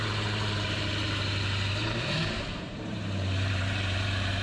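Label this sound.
car exhaust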